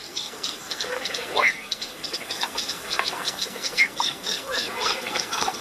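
Reed-marsh ambience of birds and frogs calling: a dense run of short high chirps with scattered lower, rising call notes.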